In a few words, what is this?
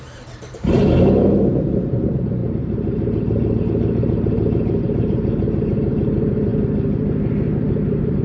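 truck exhaust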